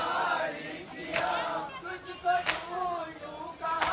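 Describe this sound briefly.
A crowd of men chanting a mourning lament (nauha) together, with rhythmic chest-beating (matam).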